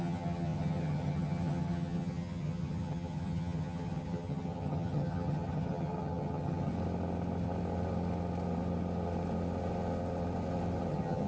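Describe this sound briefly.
Cessna light aircraft's piston engine and propeller running steadily at takeoff power through the ground roll and climb-out, heard from inside the cabin.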